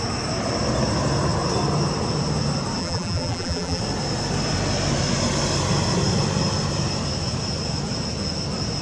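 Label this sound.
background noise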